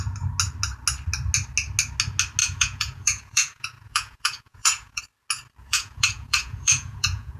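A wire whisk ticks against the side of a metal saucepan as black sesame paste is stirred into warm milk. The quick, even clicks come about five a second, then slow and space out over the last few seconds, with one sharper click near the end, over a faint low rumble.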